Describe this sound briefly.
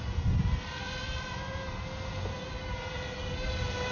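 Feima Robotics J.ME quadcopter drone hovering: a steady propeller whine in several pitches that wavers slightly as the drone holds position.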